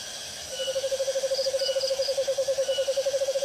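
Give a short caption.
Owl calls.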